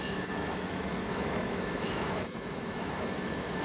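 Polymer pencil extrusion line running: a steady machine drone with a constant hum and a high whine, and brief high-pitched squeals now and then.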